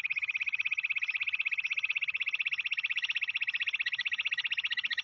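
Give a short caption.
Bush quail calling: a loud continuous trilling chorus that rises slowly in pitch.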